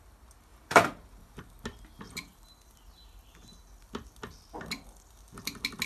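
Small Mamod TE1a steam engine, stalled, with scattered light metallic clicks and taps as its control lever is worked and a sharp click about half a second in; near the end a quick run of clicks as the single cylinder starts chuffing again.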